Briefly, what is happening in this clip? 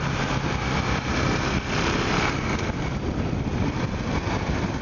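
KTM Duke motorcycle engine running while riding, mixed with wind noise on the microphone mounted on the bike. The sound is loud and steady throughout.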